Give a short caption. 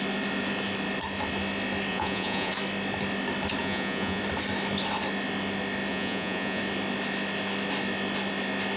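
Kitchen knife cutting cucumber on a wooden cutting board: scattered, irregular crisp cuts and taps of the blade against the board. A steady electrical hum runs underneath.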